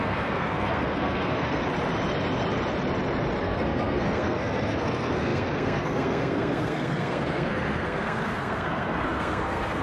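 Airbus A380's four turbofan engines passing low overhead on approach, a loud, steady rushing jet noise.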